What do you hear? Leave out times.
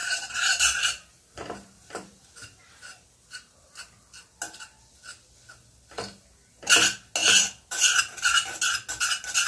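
A utensil scraping and stirring a thick, crumbly mixture around a nonstick kadai in quick repeated strokes, each with a slight squeak.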